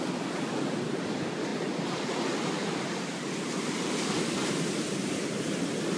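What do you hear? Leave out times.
Ocean surf washing up a sandy beach.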